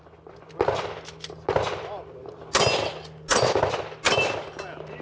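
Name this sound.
pistol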